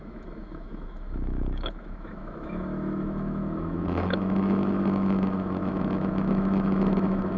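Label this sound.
motor scooter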